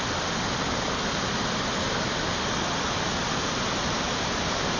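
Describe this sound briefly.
A small babbling brook.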